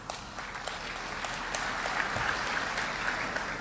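Audience applauding: many hands clapping together in an even patter that swells a little over the first couple of seconds and then holds steady.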